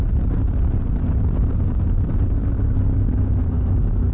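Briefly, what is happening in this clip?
Honda Africa Twin's parallel-twin engine running under way at road speed.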